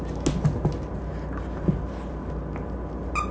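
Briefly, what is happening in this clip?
A dog chewing a plush squeaky toy.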